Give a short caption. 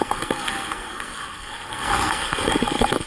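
Skis sliding and scraping over snow during a run, with irregular clatter and knocks.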